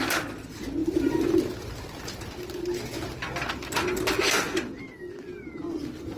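Homing pigeons cooing repeatedly in a loft, with a few brief rustling noises between the coos and two faint falling whistles about four and a half seconds in.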